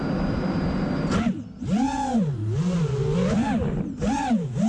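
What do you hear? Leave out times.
An FPV racing quadcopter's four iFlight Xing 2306 brushless motors, recorded from the drone's own camera. They hum steadily at armed idle with a thin high whine.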